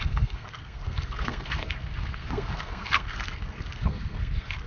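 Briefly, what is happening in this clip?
Wind rumbling on the microphone while small waves slap and trickle against a kayak hull, with scattered short clicks and knocks.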